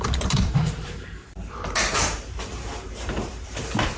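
Metal clicks of a door's lever handle and latch being worked: a quick cluster of sharp clicks about half a second in, a softer rasp around two seconds, and another click at the end.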